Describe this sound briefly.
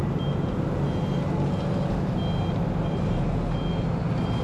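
Hidromek hydraulic excavator's diesel engine running steadily as it digs and loads.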